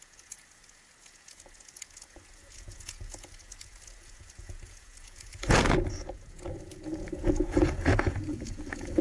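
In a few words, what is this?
speargun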